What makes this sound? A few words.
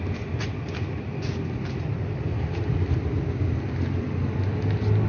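vehicle engine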